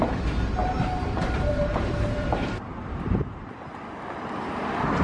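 New York subway train rumbling, with two steady tones one after the other, the second lower. About three seconds in it gives way to street traffic noise with wind on the microphone.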